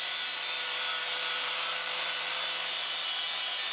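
Angle grinder with a sanding disc running against a steel suspension arm: a steady motor whine under a loud high hiss. It cuts off abruptly near the end.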